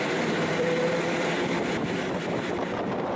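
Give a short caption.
EN57 electric multiple unit running along the line, heard from on board: rail and running noise, and a motor whine whose tones climb slowly in pitch as the train gains speed.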